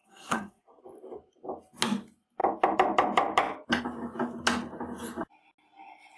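Brass pin being press-fitted into a steel sleeve under a bench press. Scattered sharp clicks and creaks come first, then a fast run of clicks about two seconds in as the pin is forced home, then a dense crackling grind that stops abruptly about five seconds in.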